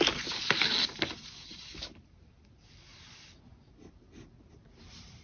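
A sheet of paper rustling and sliding over the drawing paper for about two seconds, with a few sharp scraping strokes, then two faint, soft brushes of paper later on.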